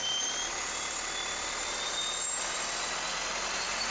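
Isuzu NHR55 turbo-diesel engine pulling under acceleration, heard inside the cab with the engine cover off. Its newly re-cartridged turbocharger gives a high whine that rises steadily in pitch and levels off near the end.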